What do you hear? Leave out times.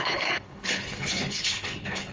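Dishes clinking and clattering as they are taken out of a dishwasher and set on a shelf.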